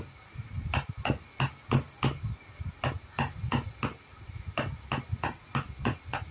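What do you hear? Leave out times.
Repeated hammering.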